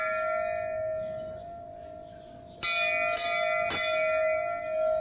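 Hanging temple bell struck once and left ringing with a long, slowly fading tone, then struck three more times in quick succession a little past halfway.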